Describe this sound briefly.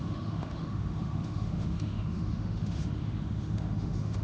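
Outdoor ambience of small birds chirping: many short rising chirps scattered throughout, over a steady low rumble.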